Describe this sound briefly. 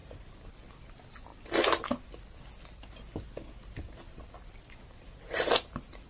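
Close-miked mouth sounds of a person eating egusi soup by hand: soft chewing and small wet clicks.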